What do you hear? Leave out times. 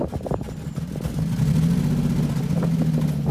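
1971 Jaguar E-Type Series 3 5.3-litre V12 being started after long storage in a barn: a click.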